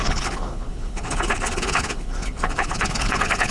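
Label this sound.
hand trimming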